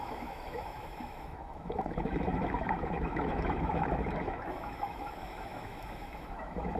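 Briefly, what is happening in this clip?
A scuba diver breathing through a regulator, heard underwater.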